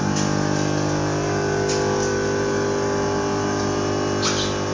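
Power transformer humming steadily inside its ventilated enclosure, a dense buzz of several fixed pitches, with a few faint ticks over it.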